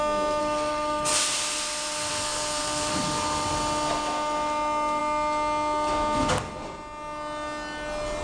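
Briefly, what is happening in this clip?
Moscow Metro 81-717/714 train standing at the platform with a steady multi-tone electrical hum.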